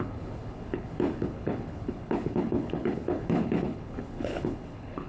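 Wooden stick stirring slime mixture in a white ceramic bowl, with a run of irregular knocks and taps against the bowl, densest around two and a half to three and a half seconds in.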